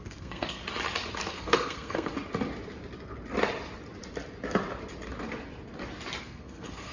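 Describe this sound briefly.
A German Shepherd and a blue bay shepherd puppy playing rough on a tile floor: irregular scrabbling and clicking of claws on the tiles, mixed with the crinkling and clatter of a plastic water bottle.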